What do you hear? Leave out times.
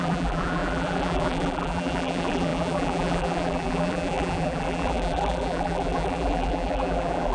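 TTC subway train pulling out of the station alongside the platform: a steady loud rumble of wheels and motors with a faint rising whine as it picks up speed.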